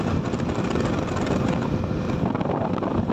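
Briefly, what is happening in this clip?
Steady wind rushing over the microphone of a motorcycle travelling at road speed, with the bike's engine running underneath.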